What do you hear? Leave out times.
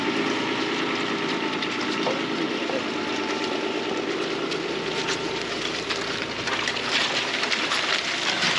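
Four-wheel drive engine running under load in low-range four-wheel drive while towing a caravan through soft, slippery mud.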